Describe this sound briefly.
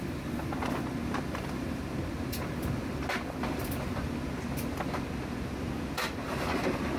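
Diesel railcar running, heard from inside the cabin: a steady low rumble of engine and wheels with scattered light clicks. Two sharp knocks.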